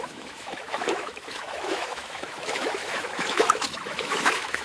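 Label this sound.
wading footsteps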